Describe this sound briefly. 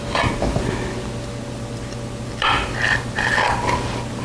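A zucchini potato bake being cut into a piece.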